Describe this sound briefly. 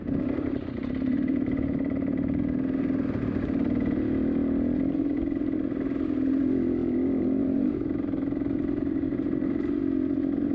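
Motorcycle engine running under way, its note rising and falling with throttle and gear changes, with a few brief drops in loudness.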